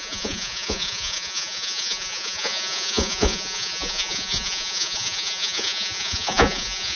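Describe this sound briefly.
Pieces of seasoned cow foot frying in hot oil in a pot, a steady sizzle that builds a little as more pieces go in. A few short knocks of the spoon and meat against the pot.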